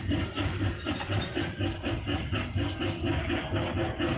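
Narrow-gauge steam locomotive working a train, its exhaust chuffing in a steady rhythm of about three beats a second over a hiss of steam.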